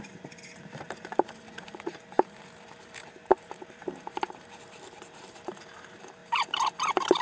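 Damp grout sponge wiping over freshly grouted glass mosaic tile, squeaking in a quick run of chirps near the end. Before that, scattered light clicks and taps.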